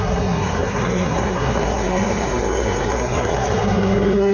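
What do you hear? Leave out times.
Pro Street diesel pickup's engine working hard under load on a sled pull.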